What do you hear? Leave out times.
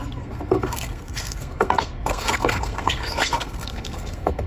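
Jardine's parrot chewing and crunching yucca chips and cardboard with its beak: irregular small snaps, crackles and scrapes.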